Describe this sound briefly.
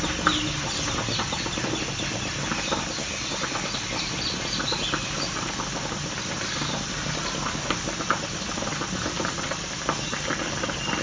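Tocino (sweet cured pork) simmering in its marinade liquid in an aluminium wok, giving steady bubbling with many small pops and crackles. The liquid is still boiling down before the meat begins to fry in its own fat.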